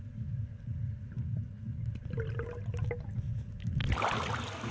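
Muffled underwater rumble picked up by a camera microphone submerged in a swimming pool, with a few faint clicks. About four seconds in, a sudden burst of splashing water noise comes in, far brighter and fuller.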